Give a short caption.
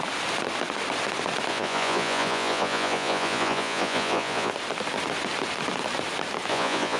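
A steady rushing hiss.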